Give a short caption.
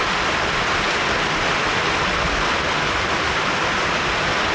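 Steady, even rush of river water flowing past a rocky bank.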